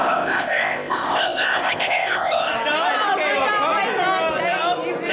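A group of people talking over one another at once, a loud, continuous jumble of overlapping voices.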